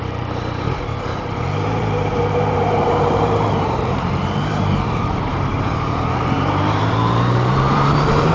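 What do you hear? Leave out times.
Motorcycle engine running on the road with wind rushing past.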